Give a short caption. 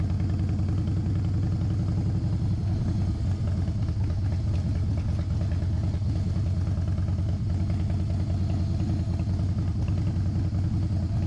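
Motorcycle engine running steadily at low speed, heard from on board the bike as a deep, even drone.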